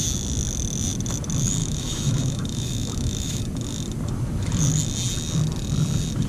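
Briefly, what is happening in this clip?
Steady low rumble of wind on the microphone over open water, with a faint high whine coming and going in stretches as a spinning reel is wound in against a hooked smooth hound shark.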